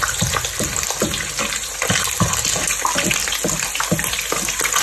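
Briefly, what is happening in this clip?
Two eggs frying in hot oil in a nonstick pan over high heat: steady sizzling with frequent crackling pops of spitting oil.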